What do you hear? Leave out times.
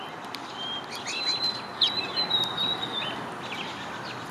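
Small songbirds chirping.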